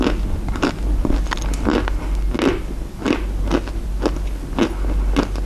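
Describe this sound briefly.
Close-miked biting and chewing of a chunk of dry white Turkestan clay.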